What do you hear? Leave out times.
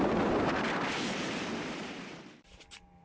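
Wind rushing over the microphone of a car-mounted camera, with road noise, as the car drives at speed.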